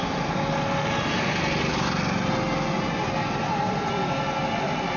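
JCB backhoe loader's diesel engine running steadily under load while its backhoe arm digs mud out of a drain, a continuous engine drone with a low rumble.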